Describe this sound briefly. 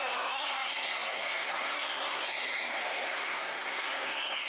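Badminton play on several courts: sharp racket strikes on the shuttlecock, many in quick succession, mixed with short squeaks of shoes on the court mats.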